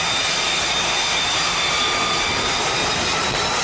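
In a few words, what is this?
jet engine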